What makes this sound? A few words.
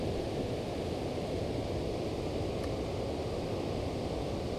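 spillway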